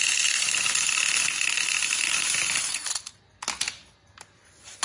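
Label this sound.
cordless drill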